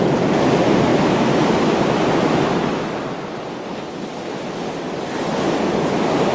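Gulf of Mexico surf breaking and washing up the beach, swelling and fading twice a few seconds apart.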